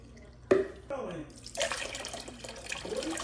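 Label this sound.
liquid pouring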